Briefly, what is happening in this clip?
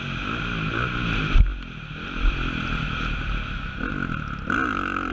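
Motocross dirt bike engine revving up and down as it is ridden around a track, heard from a helmet-mounted camera.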